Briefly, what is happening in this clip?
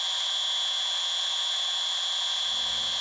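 Lathe motor running steadily with a high whine while its sanding disc attachment spins.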